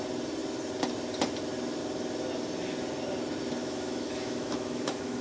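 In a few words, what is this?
tapping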